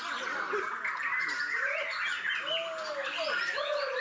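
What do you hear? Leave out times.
Many caged white-rumped shamas of the Bornean race (murai batu Borneo) singing at once: a dense, unbroken jumble of quick chirps, squawky notes and whistled phrases.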